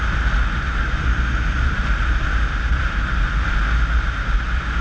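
Steady wind roar and low buffeting on the microphone of a motorcycle-mounted camera at highway speed, with the motorcycle's running noise underneath.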